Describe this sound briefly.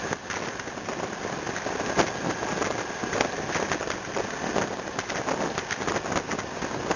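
Riding a scooter at speed: steady wind rush over the microphone mixed with the scooter's engine running.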